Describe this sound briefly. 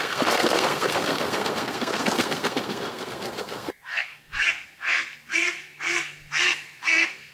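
Ducks calling. First comes a rough, noisy stretch.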